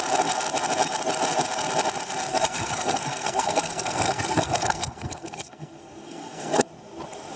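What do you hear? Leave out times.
Fireworks bangs and crackle played sped up and in reverse, blurring into a dense, rattling chatter of cracks.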